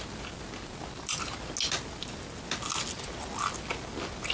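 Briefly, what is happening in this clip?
Close-up eating sounds: a person chewing and crunching a breakfast plate of bacon, hash browns, sausage, eggs and biscuit, with many irregular sharp clicks and crunches.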